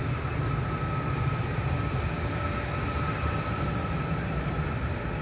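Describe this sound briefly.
Airbus A320's twin jet engines at taxi power.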